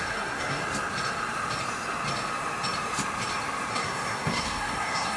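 Steam locomotive running slowly into a station, with a steady hiss of steam and sharp clicks at irregular intervals as its wheels cross the rail joints.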